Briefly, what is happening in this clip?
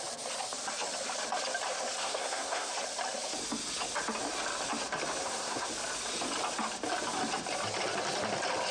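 Automatic bottle unscrambler with integrated print-and-apply labeler running: steady machine noise with light ticking and clatter of plastic bottles and a hiss of air.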